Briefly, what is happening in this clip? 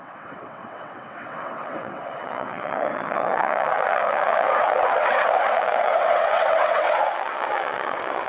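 Avro Vulcan XH558's four Rolls-Royce Olympus turbojets in a low flypast.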